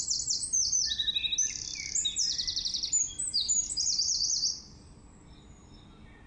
Katesgrove, Reading, UK - Dawn Chorus
The birds were singing so loudly I couldn't sleep, so I decided to record them instead, by suspending a pair of Naiant X-X microphones out of the window.
May 2016